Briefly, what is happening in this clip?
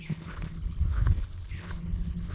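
A steady, high-pitched chorus of insects such as crickets, with irregular footsteps on a gravel path.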